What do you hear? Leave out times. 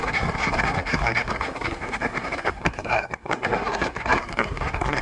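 Steady rumbling, rustling noise on a camera strapped to a walking Siberian husky.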